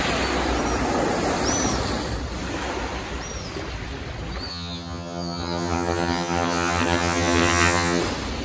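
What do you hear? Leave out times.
Small waves washing up on a sand beach.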